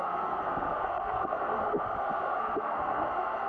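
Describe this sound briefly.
Steady rushing hiss of seawater heard through an underwater camera's microphone, with scattered small gurgles.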